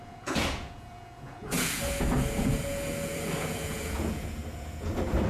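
Compressed air hissing with a few dull thuds from an Izuhakone Railway 5000 series electric train standing at a platform, typical of its pneumatic doors closing before departure. A short hiss about half a second in, then a longer, louder hiss from just under two seconds in that fades near the end.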